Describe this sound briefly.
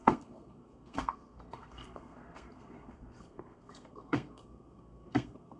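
Close-up eating sounds of mincemeat pie: chewing and crunching of pastry crust, with scattered sharp clicks of a fork working in the foil pie tin. A faint steady high tone runs underneath.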